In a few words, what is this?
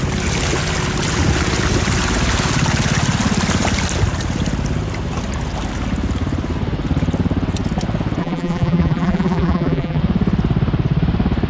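helicopter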